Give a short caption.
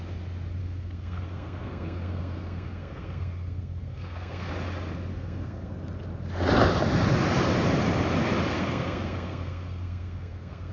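Small waves breaking on a beach.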